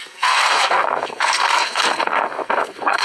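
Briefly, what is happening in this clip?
Metal parts of a cast-iron bench vise scraping and clattering in irregular bursts as the vise is taken apart.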